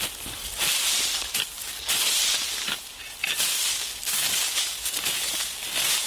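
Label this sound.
rake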